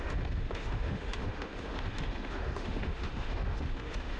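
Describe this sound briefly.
Mountain bike ridden over rough ground, the tyres crunching and the bike rattling with many short clicks, under a steady rumble of wind on the microphone.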